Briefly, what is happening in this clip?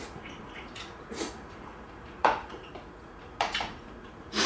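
Metal spoon clinking against a ceramic soup bowl, a dozen or so sharp, irregular clinks as soup is spooned up, over a steady low hum.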